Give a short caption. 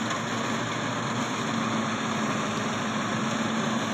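Tractor engine running steadily at working speed, powering a PTO-driven silage cutter that chops maize stalks for silage. It is a constant, even-pitched hum over a broad mechanical noise.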